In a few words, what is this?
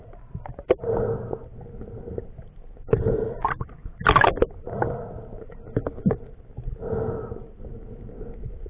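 water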